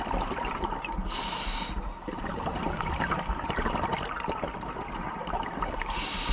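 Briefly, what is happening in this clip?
Scuba regulator breathing heard underwater.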